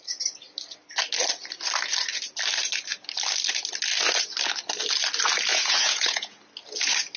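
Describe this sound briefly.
Clear plastic jewellery packets crinkling as they are handled and opened.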